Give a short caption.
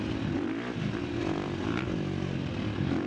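Husqvarna FX350's single-cylinder four-stroke engine running while the bike is ridden, its pitch rising and falling as the throttle changes.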